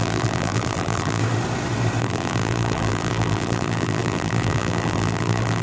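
A small boat's engine running steadily: a constant low drone with an even hiss over it.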